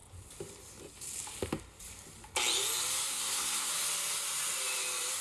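Angle grinder with a wire wheel starting up about halfway in, spinning up with a rising whine and then running steadily as it scrubs rust and grime off a cast Dana 60 steering knuckle. Light clicks and knocks come before it as the grinder is picked up, and the running stops abruptly near the end.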